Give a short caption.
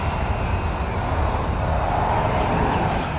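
Twin electric motors and propellers of a Twinstar RC plane passing overhead, a faint whine that swells and fades as it flies, over a loud steady low rumble.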